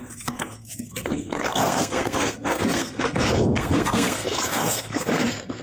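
Thick freezer frost being crushed and squeezed, giving squeaky, crackling crunches in a dense irregular run. It is lighter at first with a few quick clicks, then denser and louder from about one and a half seconds in.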